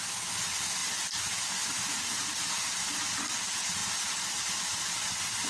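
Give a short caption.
Carrot halwa bubbling and sizzling in a pan as its sugar syrup cooks down and thickens, with a few faint ticks.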